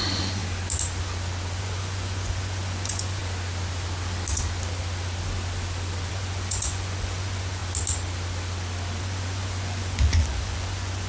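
Computer mouse clicks: a handful of single clicks spaced a second or more apart, then a louder double click near the end, over a steady low hum.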